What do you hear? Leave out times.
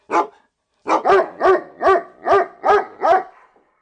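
Dog barking.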